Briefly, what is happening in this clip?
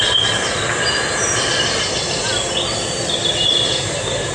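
Outdoor garden ambience: birds chirping in short, high calls now and then over a steady low rumble.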